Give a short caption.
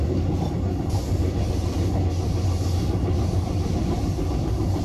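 Diesel train running along the track, a steady loud rumble of the engine and wheels on the rails with some clatter over the rail joints.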